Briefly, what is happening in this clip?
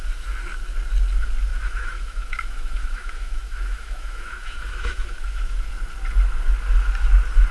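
Wind buffeting the microphone of a camera carried by a skier on a downhill run, a heavy steady rumble.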